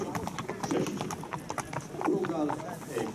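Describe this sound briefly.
Hooves of thoroughbred racehorses clip-clopping as the horses are led past at a walk, many irregular hoof strikes overlapping.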